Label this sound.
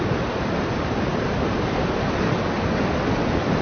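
rushing water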